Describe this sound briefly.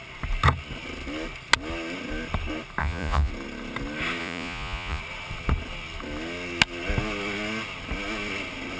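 Dirt bike engine ridden hard off-road, its revs rising and falling constantly with throttle and gear changes.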